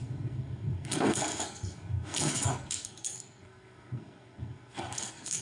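Metal tags on a vizsla puppy's collar jingling as she moves, in three bursts: about a second in, for about a second from two seconds in, and again near the end, over a soft rustle of bedding.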